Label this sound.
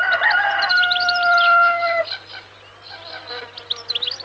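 rooster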